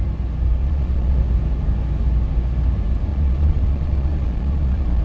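Steady low engine and road rumble inside the cabin of a van while it is being driven.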